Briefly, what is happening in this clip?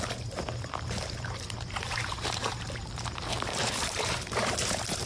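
A hooked sturgeon thrashing at the surface in shallow water, splashing and sloshing in repeated irregular bursts.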